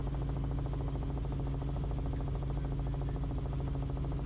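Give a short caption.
Helicopter in flight: a loud, steady rotor and engine drone with a constant low hum that does not change.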